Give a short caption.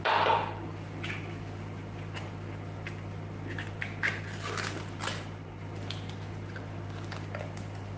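Metal spoon scraping yogurt out of a plastic pot and clinking against a plastic mixing bowl.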